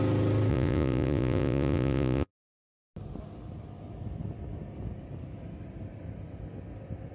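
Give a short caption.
A speedboat's engine running steadily under way, a loud drone with a strong low hum.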